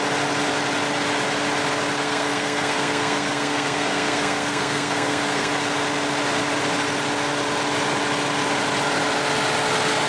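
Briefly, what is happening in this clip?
Aircraft ground support cart running steadily, feeding the parked aircraft through a yellow air duct.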